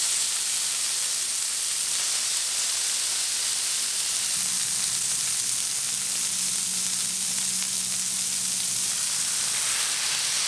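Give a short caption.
Bacon strips and beef burger patties sizzling on a hot flat-top griddle, a steady hiss that shifts in tone a few times, with a low steady hum underneath.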